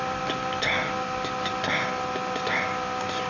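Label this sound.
computer mouse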